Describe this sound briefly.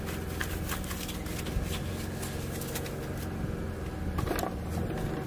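Pressure washer spraying water onto a car wheel and tyre.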